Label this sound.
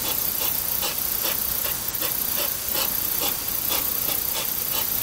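hedgehog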